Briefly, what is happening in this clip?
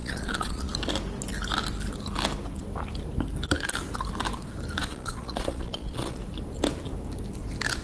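Close-up crunching and chewing of whole field crabs, the shells crackling between the teeth in quick irregular bites.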